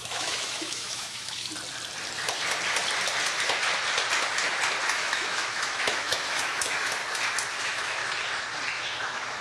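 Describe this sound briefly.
Congregation applauding.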